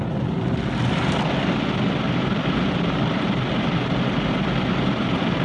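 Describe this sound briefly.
Automatic car wash heard from inside the car: steady rushing of the wash machinery and water spraying over the bodywork.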